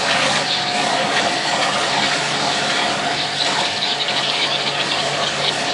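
Pressure washer running steadily, a constant motor hum under the hiss of its water jet spraying the inner tub of a top-loading washing machine, blasting built-up grime out of the crevices.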